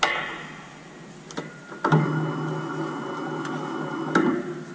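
Mechanical sounds from a small home-built lathe. A sharp metal click rings out, then two lighter clicks. About two seconds in, a steady whirring starts and runs for a little over two seconds before it ends in another click.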